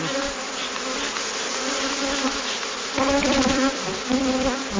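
Agitated honeybee colony in an opened hive buzzing: a steady, roar-like hum of disturbed bees. Bees buzz louder and closer, wavering in pitch, about three seconds in and again a second later.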